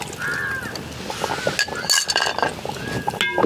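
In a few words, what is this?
cooking utensils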